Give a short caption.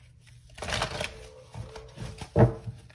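A deck of cards being shuffled by hand.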